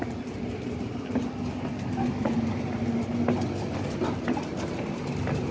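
Steady low mechanical hum, with a held tone in its middle part and a few sharp clicks and taps scattered through.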